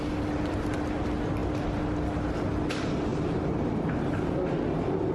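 Railway station platform ambience: a steady low rumble with a constant hum, and a single short click about three seconds in.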